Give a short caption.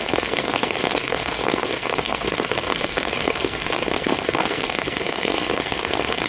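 Steady rain falling on a surface, a dense, even hiss of countless individual drop hits with no change in strength.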